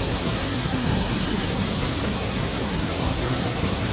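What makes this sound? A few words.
waterfall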